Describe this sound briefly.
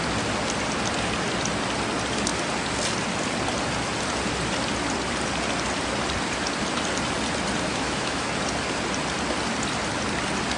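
Steady running water of a hot-spring foot bath, an even rushing hiss.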